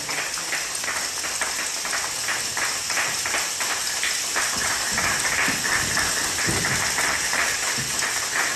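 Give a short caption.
Audience applauding, a steady run of hand claps with some single claps standing out close by.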